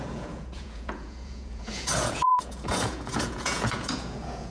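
Light clinking and scraping of the small metal pan being pushed through an Easy Bake Oven with its plastic pusher tool. About halfway through comes a short censor bleep.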